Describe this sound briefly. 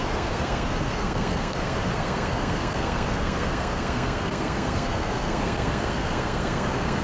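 River water rushing over rocks in shallow rapids: a steady, unbroken rush.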